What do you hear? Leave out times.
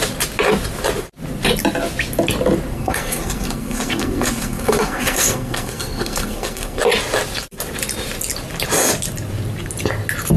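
Cutlery clinking and scraping against a plate at irregular intervals while noodles are eaten, with chewing in between.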